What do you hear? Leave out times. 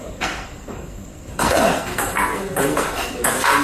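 Table tennis rally: the ball clicking off the paddles and the table. A single tick.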